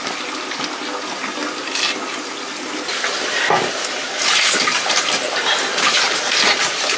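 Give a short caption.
Cooking sounds: metal utensils clink and knock against a pot several times.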